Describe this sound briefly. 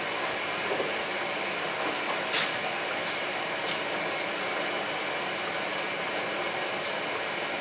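Hotpoint Ultima WT960 front-loading washing machine turning its drum during the first rinse: a steady mechanical whir of the motor and tumbling wet laundry, with a few light clicks and knocks.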